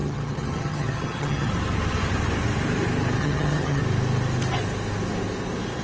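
Low engine rumble of a motor vehicle that grows louder in the middle and then fades, like one passing by.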